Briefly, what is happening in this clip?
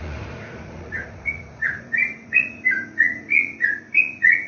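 Caged yellow-vented bulbul (trucukan) singing.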